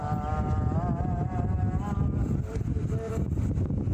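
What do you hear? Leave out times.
Track-measurement rail car running along the line with its engine and wheels rumbling on the rails. Its horn sounds in long, wavering blasts.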